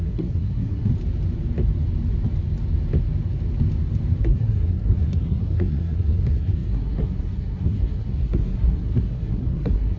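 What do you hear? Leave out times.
A car driving in heavy rain: a steady low rumble of road and engine noise with the even hiss of rain and many small taps of raindrops hitting the car.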